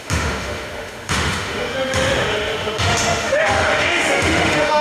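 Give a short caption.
A basketball bouncing on a hardwood court as players dribble it, with players' voices echoing in a large, nearly empty indoor arena.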